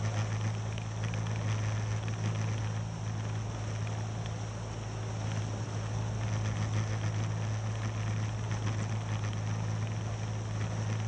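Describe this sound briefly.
Outboard motor of a rigid inflatable boat running steadily at low cruising speed, a constant low drone, over a haze of water and wind noise.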